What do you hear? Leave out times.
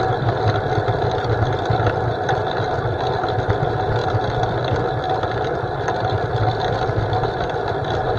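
Steady wind buffeting and road rumble on a bicycle's handlebar-mounted camera microphone while riding along an asphalt road, a constant low rumble with no breaks.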